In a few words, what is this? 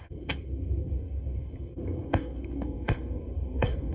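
hammering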